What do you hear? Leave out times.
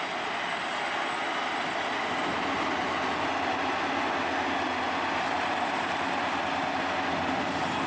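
Maxxi Bimo 102L rice combine harvester running as it crawls on its tracks through a paddy field, its engine and machinery making a steady loud drone.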